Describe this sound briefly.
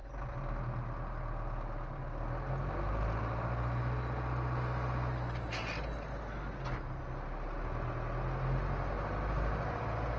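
Ursus C-385 tractor's four-cylinder diesel engine running under load while driving, heard from inside the cab.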